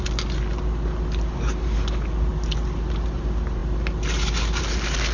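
Someone biting into and chewing a vegetarian wrap with lettuce, with soft crunches and small wet mouth clicks. The crunching grows louder and denser about four seconds in, lasting about a second.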